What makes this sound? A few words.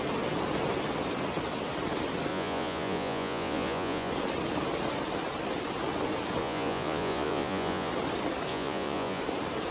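rain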